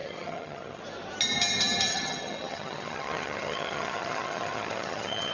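Boxing ring bell struck rapidly several times about a second in, marking the end of the round, over steady arena crowd noise.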